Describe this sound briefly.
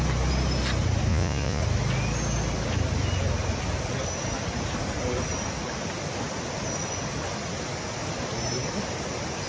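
Insects chirring steadily in the surrounding forest, with a few faint, short, high chirps.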